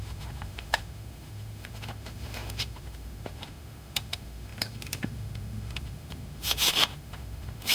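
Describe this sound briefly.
Scattered clicks, knocks and short scrapes of a Stihl FS85 trimmer's attachment coupling being undone and the shaft and head handled, over a low steady hum.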